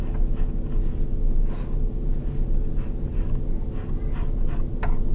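Graphite pencil scratching on paper as it is drawn along a plastic ruler in a series of short strokes, over a steady low hum.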